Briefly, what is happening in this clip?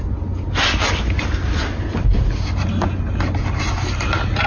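Hands working a brake cable housing and its silicone protector at an electric scooter's stem.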